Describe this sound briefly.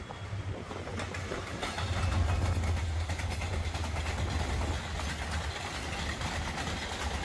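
GE B40-8W diesel locomotive passing.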